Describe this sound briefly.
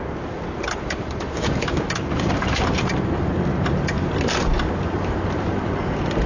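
Car driving along a street, heard from inside the cabin: a steady hum of engine and road noise.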